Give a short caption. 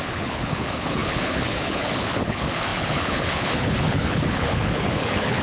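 Sea waves breaking and washing up onto a sandy beach, a steady rush of surf, with wind buffeting the microphone.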